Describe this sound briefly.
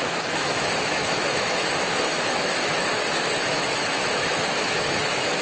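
Heavy rain hammering on a corrugated tin roof: a dense, steady hiss of countless drops on the metal, with no single hits standing out.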